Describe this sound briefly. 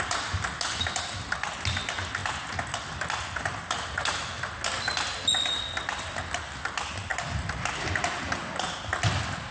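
Table tennis rally: the plastic ball clicking quickly back and forth off bats and table in a sports hall.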